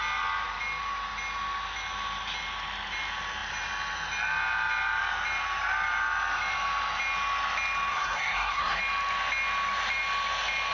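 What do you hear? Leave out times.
Sound-equipped HO scale model diesel locomotives playing horn blasts and a bell that rings steadily, with the hum of the engine sound. Under them is the rolling rush of the model freight cars' wheels on the track, which grows as the cars pass close.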